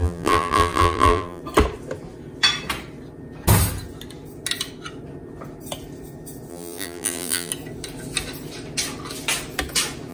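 Kitchen clatter of a jar and utensils knocking and clinking against a plastic food processor bowl as ingredients are added. A quick run of clicks comes first, then one louder knock about three and a half seconds in, then scattered lighter clicks.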